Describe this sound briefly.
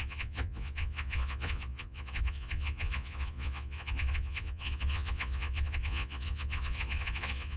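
Fast, continuous typing on a smartphone.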